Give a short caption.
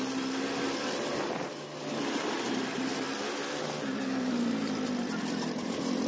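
Motor vehicle engine running with a steady low hum.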